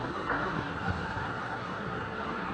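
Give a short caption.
Mobile crane's engine running steadily while it hoists a prefab roof panel.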